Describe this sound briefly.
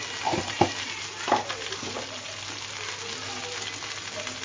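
Potato cubes in poppy-seed paste sizzling in oil in a nonstick wok.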